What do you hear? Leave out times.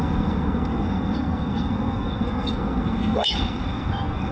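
A golf driver striking a teed ball.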